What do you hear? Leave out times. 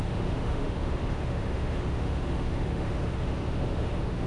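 Steady drone of a semi-truck's engine and tyre noise at highway speed, heard inside the cab. The sound is strongest in the low end and has no sudden changes.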